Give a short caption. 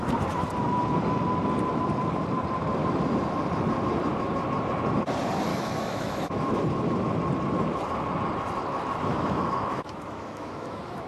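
Electric bike riding: wind rushing over the microphone with the motor's thin whine slowly rising in pitch.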